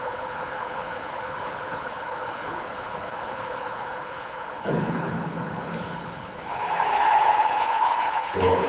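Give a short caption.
Steady hum of an indoor pool hall.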